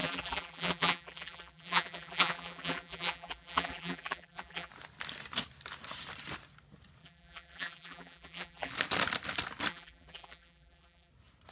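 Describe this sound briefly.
An English bulldog puppy chewing and pulling at tissue paper and a paper bag: irregular bouts of paper crinkling and tearing, broken by short pauses.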